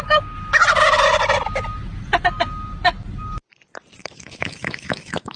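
Several wild turkeys gobbling, a fast rattling call repeated a few times, loudest about half a second in. About three and a half seconds in it cuts suddenly to quieter wet lapping from a kitten drinking water from a glass.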